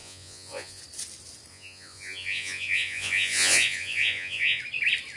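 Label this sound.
bird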